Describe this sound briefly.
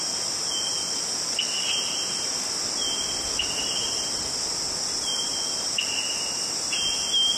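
Steady high-pitched insect chirring, like a cricket chorus.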